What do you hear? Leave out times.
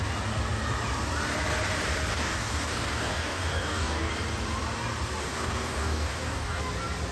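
Indoor water park din: a steady jumble of distant voices and splashing water over a constant low rumble.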